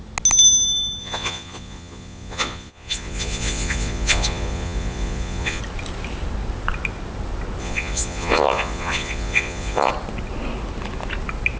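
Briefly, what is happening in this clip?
Close-miked eating and drinking sounds.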